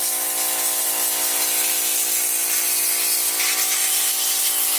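A steady machine noise: a constant hiss with an unchanging hum under it, like a fan or motor running without let-up.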